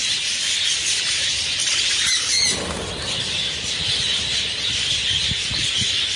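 A large flock of budgerigars chattering and warbling without a break, with a louder flurry of wing beats about two seconds in as many birds fly about.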